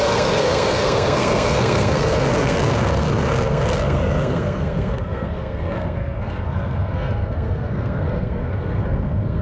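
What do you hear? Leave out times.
Fighter jet flying past overhead.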